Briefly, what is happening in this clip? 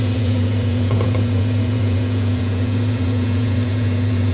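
Chicken livers and potato chunks simmering and sizzling in a sauce in a non-stick frying pan as the sauce reduces, over a steady low hum.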